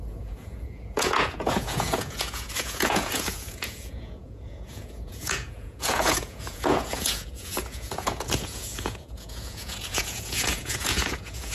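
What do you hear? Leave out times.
Unboxing handling noises: paper and plastic packaging rustling and crinkling while a cable and a paper quick-start guide are handled, with scattered sharp clicks and knocks against a hard plastic tool case.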